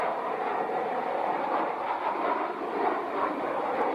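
Jet engines of an Embraer E-Jet airliner on final approach: a steady rushing drone with a faint hum in it.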